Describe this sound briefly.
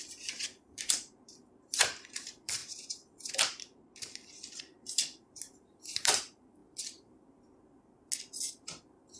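A deck of tarot cards shuffled by hand, an irregular run of sharp card slaps and flicks.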